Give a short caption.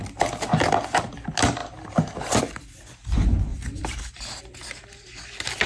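Paper banknotes and envelopes handled and counted by hand: irregular rustling, crinkling and crisp flicks of paper, coming in busy spells with quieter gaps.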